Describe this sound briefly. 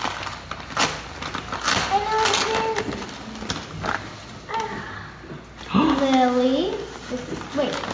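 Plastic mailer bag crinkling and rustling as it is handled and pulled open.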